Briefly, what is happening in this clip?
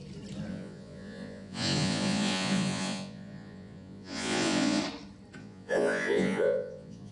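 A person with a cold clearing mucus over a sink.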